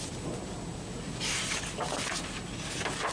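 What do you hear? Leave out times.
Pages of a paperback-sized picture book being opened and turned by hand.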